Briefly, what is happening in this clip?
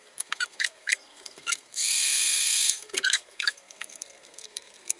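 Small clicks and rustles of wire and terminal handling.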